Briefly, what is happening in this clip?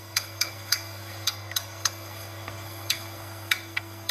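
Induction hob humming steadily under a stainless pan of frying ground beef, onions and tomatoes.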